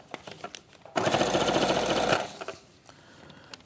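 A domestic sewing machine stitching through layered, padded fabric in one short run of about a second, starting about a second in and then stopping.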